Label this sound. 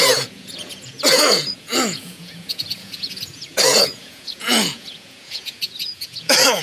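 cough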